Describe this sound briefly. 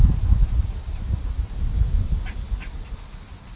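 Steady high buzz of a cicada chorus.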